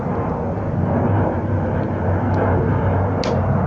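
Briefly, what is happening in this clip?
Wood fire burning in a popcorn-tin wood stove: a steady rushing noise with a few sharp pops from the burning wood.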